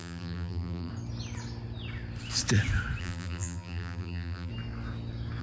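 Birds chirping in woodland, with one sudden loud short sound about two and a half seconds in, over a steady low hum.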